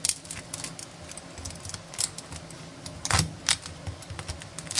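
A knife blade crunching through the crispy, crackling skin of an air-fried German pork knuckle on a wooden cutting board. It makes a run of irregular sharp crackles, with the loudest crunches just past the middle and near the end.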